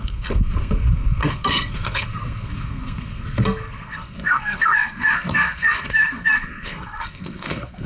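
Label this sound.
fowl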